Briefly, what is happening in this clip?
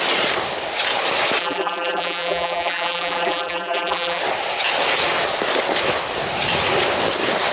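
Cross-country skis scraping and gliding over hard snow, a continuous rasp broken by repeated stroke-by-stroke scrapes.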